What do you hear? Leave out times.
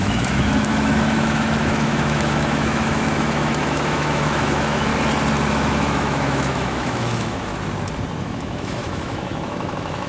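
Kubota compact tractor's diesel engine running under load as it pulls a rotary tiller through paddy mud. Its pitch steps up and down several times.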